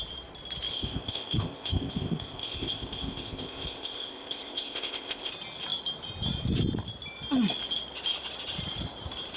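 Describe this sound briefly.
Hanging glass wind chimes tinkling, with many small clinks over a steady high ringing. Occasional low knocks and rubs come from a terracotta pot being handled on the table.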